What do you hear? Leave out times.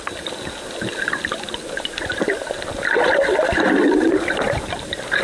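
Muffled underwater sound from a camera held beneath the sea surface while swimming: irregular water swishing and gurgling that swells and fades.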